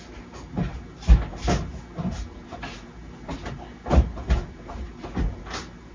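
About seven dull knocks and thumps at irregular intervals, the loudest just under one and a half seconds in and about four seconds in.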